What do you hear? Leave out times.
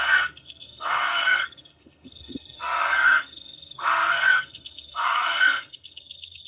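Crows cawing.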